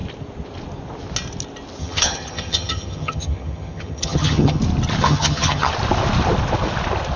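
Scattered clinks and taps of metal dive gear being handled beside a rebreather cylinder. About four seconds in it gives way to wind buffeting the microphone and water splashing as a diver wades into the lake carrying cylinders.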